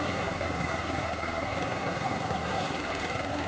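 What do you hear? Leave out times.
Honda Izy 466 walk-behind petrol lawn mower running steadily while cutting grass, its engine hum swelling and fading as it is pushed back and forth.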